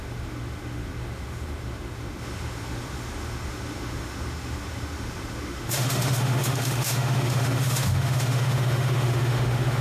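A steady low hum. About five and a half seconds in it becomes louder as a refrigerator is opened and its fan hum comes through, with a few knocks and rattles of things being handled on the wire shelves.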